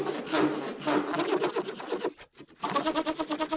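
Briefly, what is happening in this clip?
A fine-toothed handsaw sawing a Valchromat (coloured fibreboard) shelf board by hand in quick rasping strokes.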